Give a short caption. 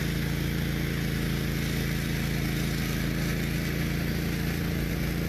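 Woodmizer LT15 GO portable band sawmill's gasoline engine running steadily.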